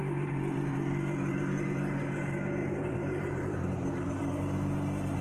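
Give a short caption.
Two-stroke engine of a 2001 Yamaha GP WaveRunner running at a steady idle on its trailer, out of the water. It runs smoothly and, by the owner's ear, sounds all right.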